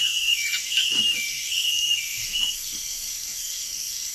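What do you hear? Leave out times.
A bird calling: a fast train of short high chirps.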